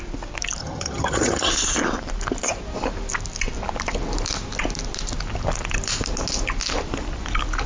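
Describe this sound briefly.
Close-up eating of a soy-sauce-pickled raw crab with roe: bites and crunches of the shell, with wet chewing and many short sharp clicks throughout.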